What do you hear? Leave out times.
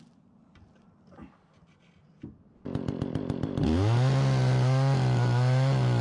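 A run of about ten sharp knocks of wood-building work, growing louder.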